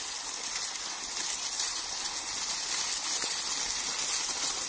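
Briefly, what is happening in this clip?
Water from a diesel-engine-driven centrifugal pump gushing up out of an upright PVC delivery pipe and splashing onto the ground.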